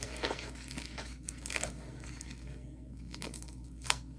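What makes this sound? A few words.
plastic wrapping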